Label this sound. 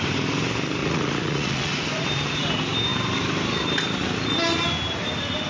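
traffic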